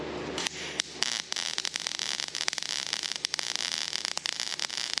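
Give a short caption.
MIG welding arc crackling from a Miller CP300 with an S-22A wire feeder, set to about 18 volts and 150 inches per minute, running one continuous bead on 20-gauge sheet metal.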